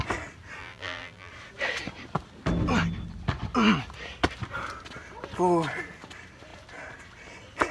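A man panting and giving short voiced exhales while doing burpees, with soft knocks as his hands and feet hit the ground.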